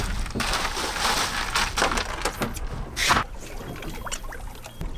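Ice and water sloshing and clattering in a cooler as a Spanish mackerel is pushed down into the ice. The noise is busiest in the first two seconds and then thins to scattered clicks, with a short sharp noisy burst about three seconds in.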